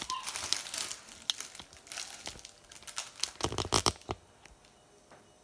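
Thin plastic bag crinkling and rustling under a German Shepherd's paw and muzzle, in irregular short crackles with a louder flurry about four seconds in, then dying away.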